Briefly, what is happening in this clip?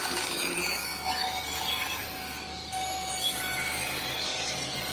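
Table saw running with a steady whine.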